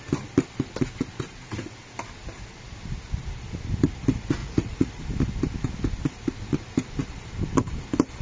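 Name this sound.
knocking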